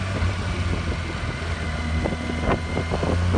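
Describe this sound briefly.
Kawasaki Versys 1000's inline-four engine running at low revs at a slow, steady pace, with gusts of wind buffeting the handlebar-mounted microphone.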